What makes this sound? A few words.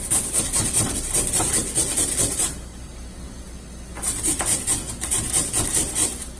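grater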